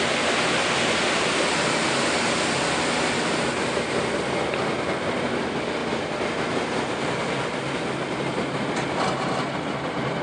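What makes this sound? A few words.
truck engine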